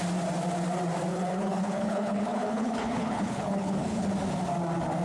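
Rally car engine at high revs as it approaches, a steady, loud note whose pitch rises and dips slightly as the driver accelerates and eases off.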